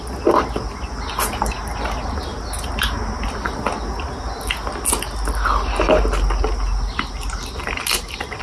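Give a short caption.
A person eating soft durian flesh: faint chewing and mouth smacks, with many short clicks scattered throughout.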